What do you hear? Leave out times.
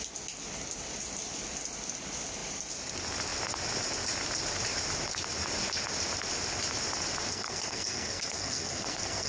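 Steady rain falling on leaves and plants, a constant hiss with scattered individual drops ticking.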